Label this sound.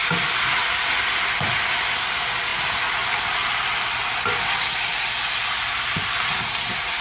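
frying meat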